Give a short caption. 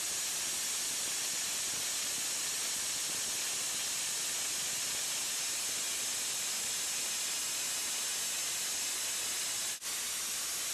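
A compressor engine hums steadily.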